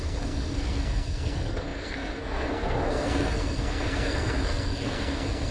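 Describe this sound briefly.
Norco Torrent Steel mountain bike riding down a dirt trail: tyres rolling over dirt, with a steady low hum and heavy wind rush on the microphone.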